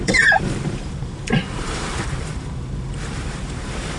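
A man coughing while eating a very spicy sandwich: one loud cough just after the start and a fainter one about one and a half seconds in, then quiet.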